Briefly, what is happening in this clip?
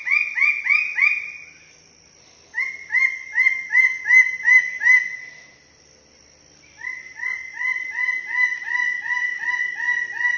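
Lesser bird of paradise calling.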